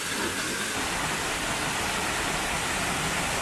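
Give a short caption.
Steady hiss of a small waterfall pouring into a stream pool, with no breaks.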